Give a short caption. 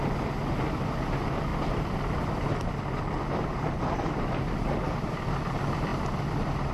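Class 40 diesel locomotive's English Electric 16SVT engine working hard under full power, heard from a carriage window behind it.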